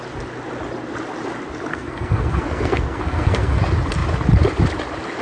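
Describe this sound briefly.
Shallow sea water lapping in small waves at the shore.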